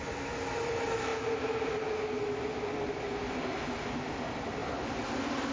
trein aankomst 2021
field-recording on a railway platform in 2021 in Belgium. A train is arriving, it glides on the tracks, brakes and comes to a standstill.
railroad, rail-road, rail, platform, stopping, arriving, field-recording, railway, iron, ride, vibrations, track, train-station, rail-way, glide, train, trains, electric-train, slide, train-track, station, brakes, stop, wheels, passenger-train, riding